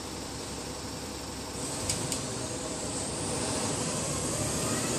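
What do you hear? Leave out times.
City bus heard from inside the passenger saloon: the engine running.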